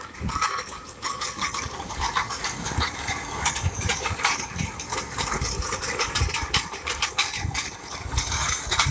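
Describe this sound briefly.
John Deere tractor engine running under load as its mounted trencher digs through dry soil, with a steady rattle of clods and stones thrown off by the digging rotor.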